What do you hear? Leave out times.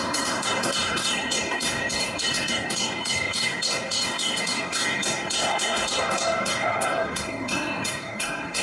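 Road traffic passing over a railroad grade crossing.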